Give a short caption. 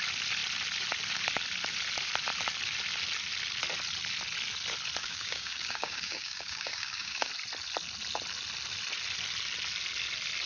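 Green leaves deep-frying in hot oil in a steel wok, a steady sizzle with many sharp crackles and pops. A metal spatula stirs them now and then.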